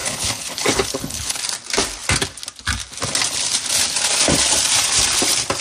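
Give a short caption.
Advent calendar packaging being unwrapped by hand.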